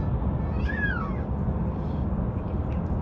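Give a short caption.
Steady cabin noise inside an Airbus A350-900 airliner on approach: airflow and engine noise, heaviest in the low end.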